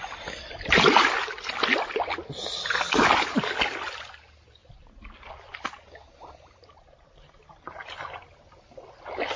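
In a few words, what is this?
water splashing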